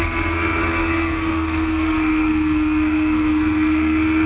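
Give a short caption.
Sport motorcycle engine running hard at high revs, heard from an onboard camera with wind buffeting the microphone. The engine note sags and climbs through the corners.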